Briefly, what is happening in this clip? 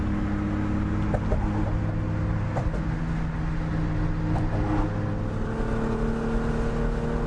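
Inside a Nissan GT-R's cabin while cruising: a steady engine drone with road rumble.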